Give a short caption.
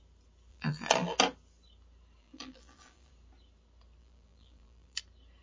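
Makeup products and tools clattering as they are handled and set down.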